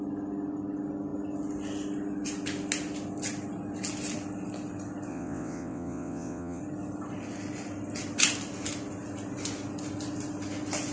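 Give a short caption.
Cats scratching and shifting in granular cat litter in plastic litter boxes: short, scratchy rustles at irregular intervals.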